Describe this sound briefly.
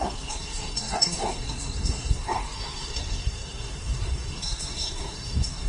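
Sheep bleating.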